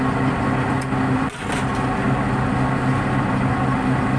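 A steady machine hum, with a couple of knife chops on a thick wooden chopping board as grilled sausage is cut, about one and one and a half seconds in.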